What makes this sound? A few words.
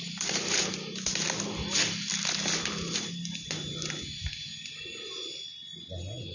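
footsteps in brush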